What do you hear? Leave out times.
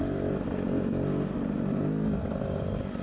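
Beta RR 300 two-stroke single-cylinder enduro motorcycle engine running, its revs rising and falling over and over in short blips.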